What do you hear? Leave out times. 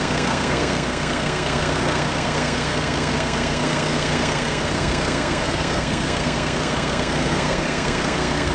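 Echo PW3600 gas pressure washer running steadily under load, with the hiss of water spraying from a 15-inch surface cleaner as it scrubs concrete.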